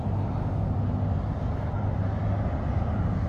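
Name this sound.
road traffic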